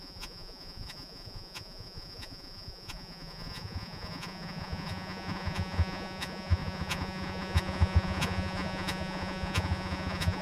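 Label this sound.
clock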